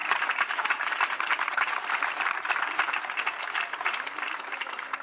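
Crowd applauding, many hands clapping, fading away toward the end.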